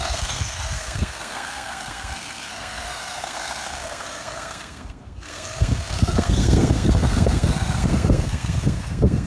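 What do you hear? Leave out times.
Electric motor of a radio-controlled toy buggy whining in repeated bursts with short breaks as it is driven across grass.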